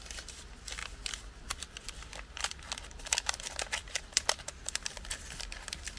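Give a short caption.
Wrapping paper crinkling and rustling as a small present is unwrapped by hand, a dense run of small irregular crackles, over a low steady rumble.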